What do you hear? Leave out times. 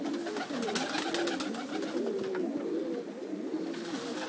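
Many domestic pigeons cooing together in a loft, a continuous overlapping chorus of low, wavering coos.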